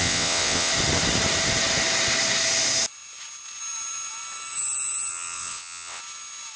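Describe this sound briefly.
Tormach PCNC 1100 CNC mill thread-milling an internal thread in brass.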